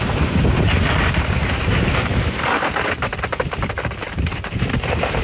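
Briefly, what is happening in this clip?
Concrete pump running while wet concrete gushes from the pump hose into insulated concrete formwork.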